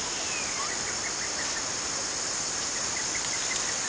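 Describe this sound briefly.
Steady, high-pitched insect chirring.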